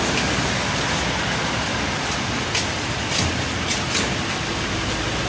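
A few short, sharp clicks and taps over a steady background hiss, from hands and a tool working at the glass of a van's sliding door as it is freed from its adhesive.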